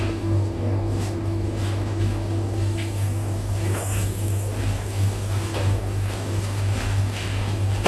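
Boning knife and meat handled on a plastic cutting board: soft knocks and scrapes, with a louder pair of knocks about seven and a half seconds in, over a steady machine hum whose higher tone stops at that moment.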